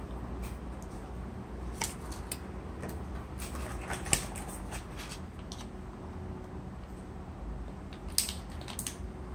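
Handling noise from unpacking a phone's accessories: a USB cable's plastic wrapping crinkling and the cardboard box clicking under the hands. The crinkles and clicks come in scattered clusters, the biggest around the middle and another near the end.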